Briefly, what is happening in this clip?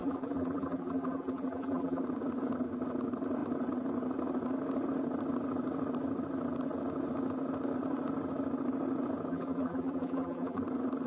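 Ducati Hypermotard's V-twin engine running steadily as the motorcycle rides along a dirt track. The engine note holds even, with no marked revving up or down.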